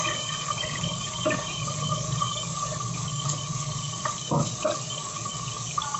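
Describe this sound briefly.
Pork steaks frying in a pot of hot oil: a steady sizzle with scattered crackles and pops.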